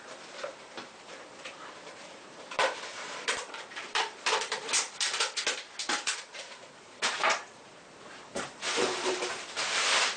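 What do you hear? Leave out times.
Packaging being handled.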